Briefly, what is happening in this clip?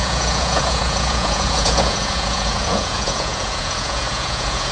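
Engine of a small tracked rice-hauling carrier running steadily.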